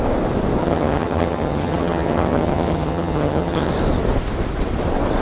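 Strong wind rushing over the microphone in flight under a paramotor wing in a wind storm: a steady heavy rumble with a brighter hiss swelling about every second and a half.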